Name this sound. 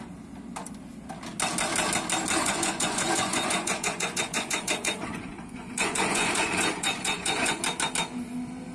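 hydraulic breaker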